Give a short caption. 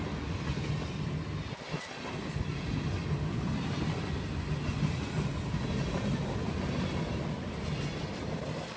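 Freight train of open-top hopper and gondola cars rolling past close by, steel wheels rumbling and clicking on the rails.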